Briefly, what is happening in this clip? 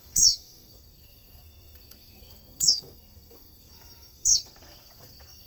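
A caged white-eye (pleci) calling.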